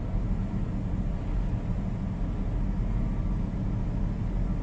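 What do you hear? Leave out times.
Diesel engines of heavy equipment running steadily.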